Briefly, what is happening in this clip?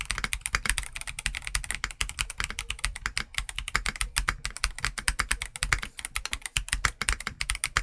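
Continuous fast typing on a Redragon K649 Elf Pro mechanical keyboard with transparent polycarbonate OEM-profile keycaps, a dense run of key clacks, close-miked.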